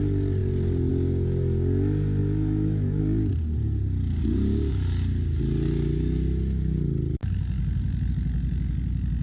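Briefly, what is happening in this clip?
ATV engine running hard over a rough dirt trail, its pitch rising and falling again and again as the throttle opens and closes.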